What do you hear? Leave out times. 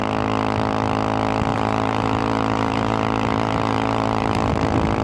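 Husqvarna 701 Supermoto's single-cylinder engine through an aftermarket Wings exhaust, running at a steady cruising speed.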